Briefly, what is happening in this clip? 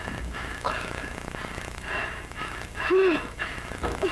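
Domestic cat meowing while being pawed at by hands.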